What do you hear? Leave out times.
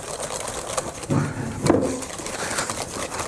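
A wire balloon whisk beating batter in a ceramic mixing bowl: a fast, steady clatter and slap of the wires against the bowl and through the thick mixture, beating air into drop-scone batter.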